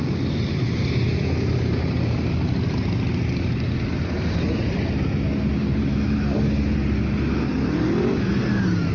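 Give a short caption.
A stream of motorcycles riding past, their engines running together in a loud, steady din.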